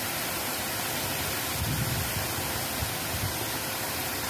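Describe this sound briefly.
Steady rushing noise of flowing river water.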